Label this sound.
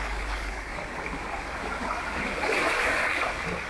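sea waves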